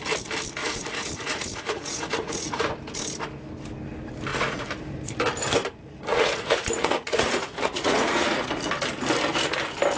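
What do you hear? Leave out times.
Steel tie-down chains and a chain binder being worked on an aluminium trailer deck: links clinking and rattling, with runs of quick, regular clicks as the binder is worked.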